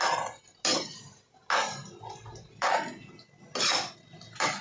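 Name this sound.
ladle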